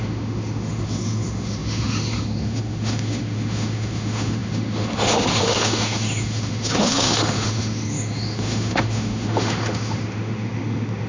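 Hooked traíra (wolf fish) thrashing at the water's surface, splashing in several irregular bursts, the loudest about six and a half seconds in.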